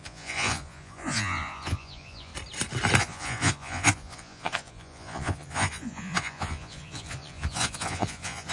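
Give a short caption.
Flat steel pry bar scraping and clicking against asphalt shingles as the tabs are worked loose and lifted, in many irregular scrapes and knocks. A steady low hum runs underneath.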